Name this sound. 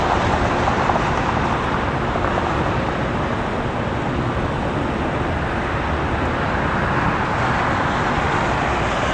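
jet engine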